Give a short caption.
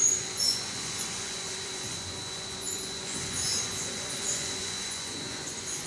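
Rotating stainless-steel drum of a caramel popcorn machine running with caramel popcorn tumbling inside.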